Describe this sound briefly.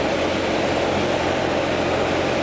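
Steady drone of a Cessna 172's piston engine and propeller heard inside the cabin on final approach and landing.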